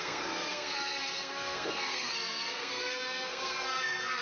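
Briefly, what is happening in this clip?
Paper towel squeaking as it is rubbed back and forth over wet shower glass, a loud squeal whose pitch wavers up and down with each stroke.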